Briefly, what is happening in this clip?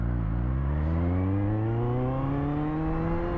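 Motorcycle engine accelerating through the gears.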